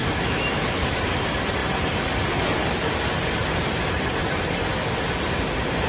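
Steady, even rushing noise of running machinery, with no clear rhythm, knocks or tones.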